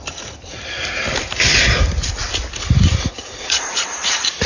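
Soft handling and scraping of dry, gravelly soil as a buried object is worked loose by hand. There is a breathy exhale about one and a half seconds in, a short low sound around three seconds, and a few faint clicks.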